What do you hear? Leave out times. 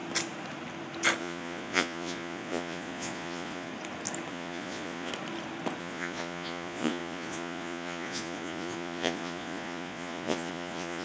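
Close-up chewing and soft, wet mouth sounds of someone eating rice with braised chicken, with frequent short sharp clicks scattered throughout as wooden chopsticks meet the ceramic bowl and the lips. A steady low hum sits underneath.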